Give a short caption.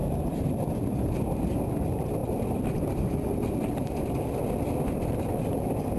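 Steady rumble of a narrow-gauge train's wheels rolling along the track, heard while riding on its wagons, with a few faint clicks.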